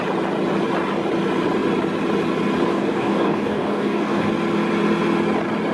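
Aktiv Panther snowmobile engine running at a steady pitch while riding at an even speed.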